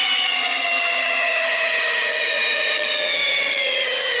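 Makita XPH14 cordless hammer drill driving a long lag screw into a wooden log through a socket adapter. Its motor whine falls steadily in pitch as it bogs down under the load, then cuts out suddenly at the very end before the screw is seated.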